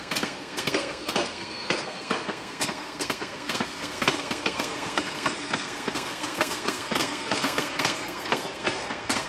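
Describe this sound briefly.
Heritage train's carriage wheels clicking over the rail joints as it rolls past.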